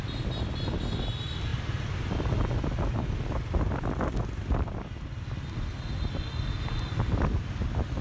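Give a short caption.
Road traffic of many motor scooters heard from a moving vehicle among them, with a heavy wind rumble on the microphone.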